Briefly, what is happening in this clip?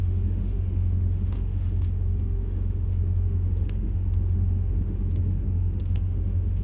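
Steady low rumble of an idling engine, with faint light clicks now and then.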